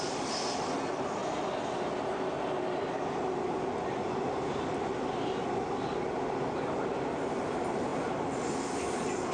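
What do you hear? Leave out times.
Inside an SMRT C151 metro carriage running through the tunnel: a steady, loud rumble of wheels and running gear on the rails, with wheel squeal.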